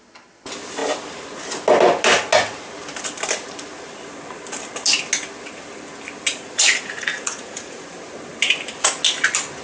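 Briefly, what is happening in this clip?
Chef's knife chopping green onion and carrot on a wooden cutting board.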